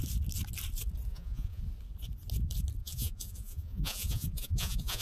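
Toothbrush bristles scrubbing dirt off a freshly dug button, in several bouts of quick, scratchy strokes.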